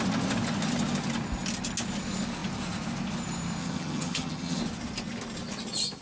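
A vehicle engine running with a steady low drone that slowly fades away, with a few faint clicks over it.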